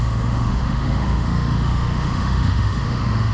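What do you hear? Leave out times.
Dirt super late model race car V8 engines idling steadily.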